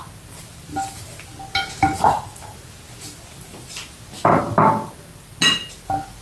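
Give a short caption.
A wooden spoon knocking and scraping against glass bowls while diced carrots are spooned into a pasta salad and stirred: scattered quiet knocks and clinks, a few ringing briefly like glass.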